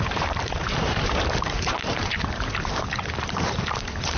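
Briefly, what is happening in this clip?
Long-tailed macaques feeding on dry ground: scattered small clicks and rustles, with two short calls.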